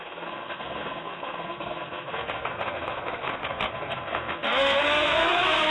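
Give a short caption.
Drag-racing motorcycle engine running on the starting line.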